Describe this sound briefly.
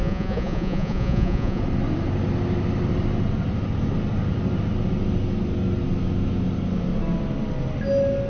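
Inside a MAN NG313 articulated bus under way: the MAN D2866 inline-six diesel running steadily and the ZF 5HP592 automatic gearbox whining, the whine's pitch shifting with road speed.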